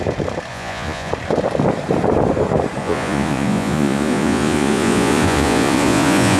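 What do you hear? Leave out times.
Fire department quint (aerial ladder truck) running its diesel engine: it runs at idle.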